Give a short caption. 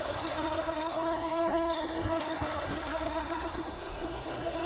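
Steady hum of the goat pen's automatic winch mechanism running, reeling in the steel cable that drags the pen slowly forward.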